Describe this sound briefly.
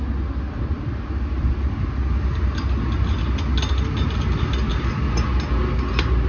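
Steady low mechanical rumble, like a nearby engine, under scattered light metallic clicks and taps as parts of a dismantled petrol chainsaw are handled around its cylinder.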